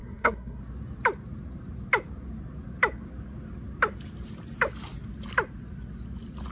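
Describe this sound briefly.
Watercock calling.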